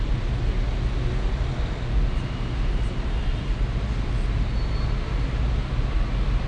Sao Paulo, balcony 12th floor of Blue Tree Towers hotel near Av. Paulista
- Bela Vista, São Paulo, Brazil